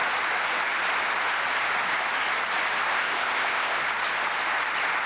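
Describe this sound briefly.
Large audience applauding steadily.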